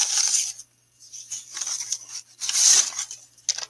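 Brown paper bag and paper being handled and crinkled: irregular rustling in several bursts, loudest about three seconds in, with a few short sharp clicks near the end.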